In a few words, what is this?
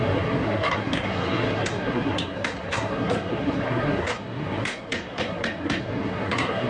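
taps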